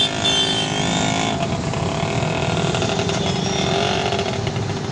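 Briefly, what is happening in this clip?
Busy street traffic and crowd.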